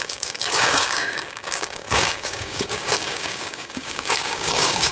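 Tissue paper rustling and crinkling as it is unfolded by hand, with one sharp rip about two seconds in.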